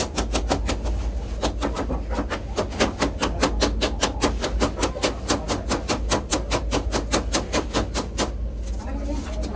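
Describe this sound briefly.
Rattan strands of a rattan chair frame being cut, snapped and pulled apart.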